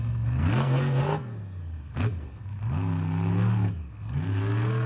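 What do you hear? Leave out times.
Monster truck engine revving hard and dropping back again and again.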